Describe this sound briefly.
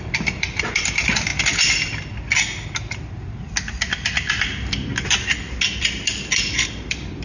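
Metal hand tools clinking and clattering on a tool tray.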